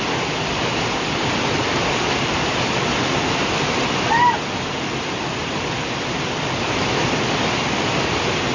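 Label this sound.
rain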